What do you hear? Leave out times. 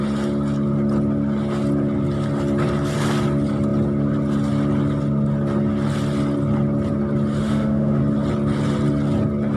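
Small boat's engine running at a steady speed under way, with water splashing along the hull.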